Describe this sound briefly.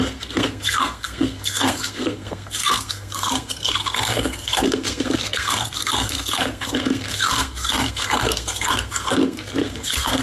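Ice being bitten and chewed.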